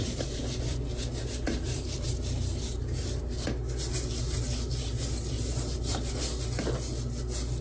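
A nitrile-gloved hand rubbing salt, pepper and lemon juice into raw beef steak on a plate: soft, faint rubbing of glove on wet meat over a steady low hum, with a few light clicks.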